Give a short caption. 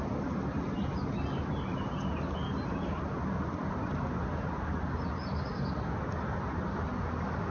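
Steady low outdoor background rumble with a few faint, short bird chirps scattered through it.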